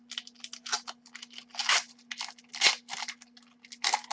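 2005-06 Upper Deck basketball card pack wrapper crinkling and tearing as it is pulled open by hand, an irregular run of quick crackles.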